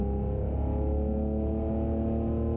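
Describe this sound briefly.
Holden HQ race car's straight-six engine heard from inside the car at full throttle.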